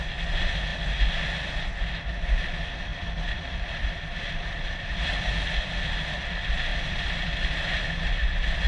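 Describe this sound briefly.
Wind buffeting the microphone of a camera mounted on a mountain bike rider, with the bike's tyres rumbling over a dirt singletrack trail.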